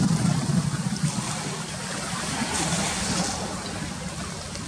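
Wind rumbling on the microphone over the hiss of lake water, loudest at the start and easing off after about two seconds.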